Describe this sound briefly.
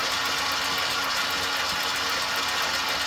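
An enMotion paper towel dispenser's motor running steadily: an even, unchanging hum with no stops or changes in pitch.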